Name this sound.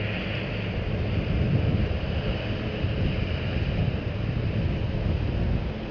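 wind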